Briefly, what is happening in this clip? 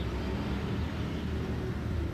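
Outdoor background noise: a steady low rumble, with a few faint, short bird chirps.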